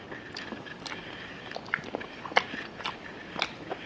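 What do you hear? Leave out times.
Close-up eating sounds: wet chewing and lip smacking, with the squish of fingers mixing rice and curry on a steel plate. A quick run of sharp clicks and smacks.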